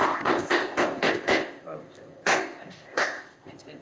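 A small group applauding: a quick run of overlapping claps that dies away after about a second and a half, followed by two separate sharp sounds.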